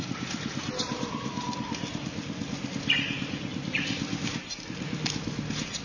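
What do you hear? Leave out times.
A motor engine running steadily at idle, with a rapid low pulsing throughout. Several short high-pitched squeaks sound over it.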